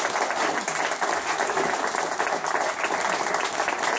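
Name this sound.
audience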